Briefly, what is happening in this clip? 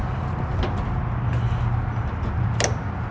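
A few light clicks and taps as hands and multimeter leads work on a truck's battery terminals.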